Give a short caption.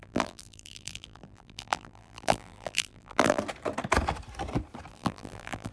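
Hands tearing open a cardboard hockey-card hobby box and pulling out its foil packs.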